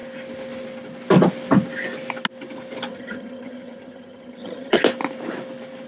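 A few sharp knocks and clicks, a cluster about a second in and another about four and a half seconds in, over a steady low electrical hum.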